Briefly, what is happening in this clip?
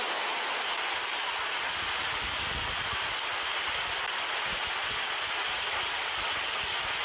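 Heavy hail and rain falling, a loud, steady hiss of hailstones and water.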